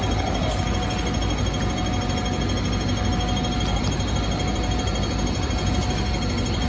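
Steady background hum and low rumble with a thin constant whine over it. Nothing starts or stops.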